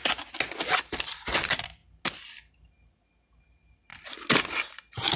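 Handling noise from a cardboard kit box and a laminated instruction card: crackling and rustling with many small clicks for about three seconds, a short near-silent gap, then two louder rustles near the end.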